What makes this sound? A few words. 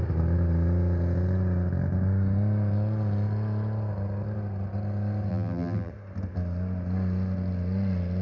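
jeep engine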